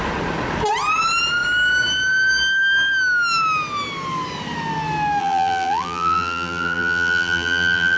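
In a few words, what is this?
fire engine siren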